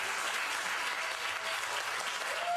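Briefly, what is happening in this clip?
Audience applauding steadily.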